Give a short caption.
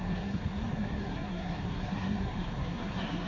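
Steady low rumble of a heavy vehicle.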